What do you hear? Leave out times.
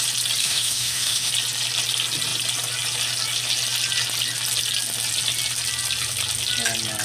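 Sliced red onions sizzling steadily in hot oil in a wok, stirred with a spatula that clicks and scrapes against the pan.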